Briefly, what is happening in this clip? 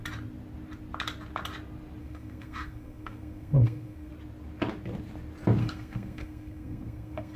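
Irregular clicks and light knocks of a vacuum cleaner floor head's plastic parts being handled and pried apart.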